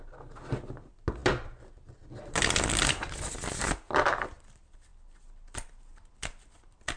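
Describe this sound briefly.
A deck of tarot cards being shuffled by hand: the cards slide and tap against each other.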